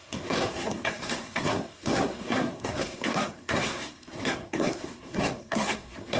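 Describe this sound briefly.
Metal ladle scraping and clinking against an aluminium pot as chopped brinjal and drumstick are stirred into fried tomato and onion.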